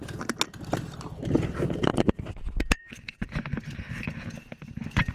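Nissan CA18DET turbocharged twin-cam inline-four idling just after a cold start, with irregular clicks and knocks over the engine sound and two sharp knocks a little past two seconds in.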